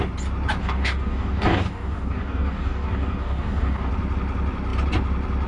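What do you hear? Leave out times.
A boat's inboard diesel engine running steadily, a low hum heard inside the wheelhouse, with occasional short knocks and clicks.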